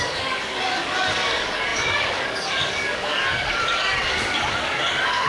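Basketball being dribbled on a hardwood gym floor, under a steady murmur of crowd chatter.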